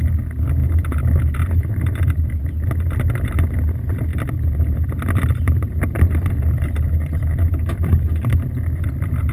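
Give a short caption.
Small motorboat's engine idling, a steady low hum, with water washing against the hull and a few light knocks.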